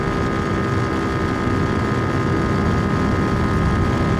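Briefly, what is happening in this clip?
A car driving, heard from inside: a steady engine and road hum.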